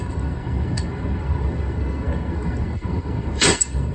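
A single shot from an HPA-powered Umarex HDR68 .68-calibre less-lethal marker with a 17-inch barrel, fired with a 10-gram round. The shot is a sharp pneumatic pop near the end, after a faint click about a second in.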